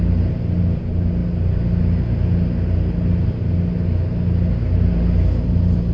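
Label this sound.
hum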